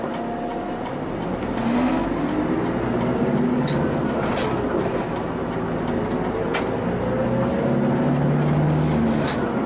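Interior noise of a moving city route bus: the engine and drivetrain running, their pitch slowly rising and falling as the bus drives on, with a few sharp clicks and rattles from the cabin fittings.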